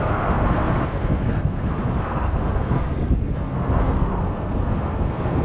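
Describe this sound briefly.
Electric motor and propeller of a quarter-scale Hangar 9 J3 Cub RC plane being gradually throttled up.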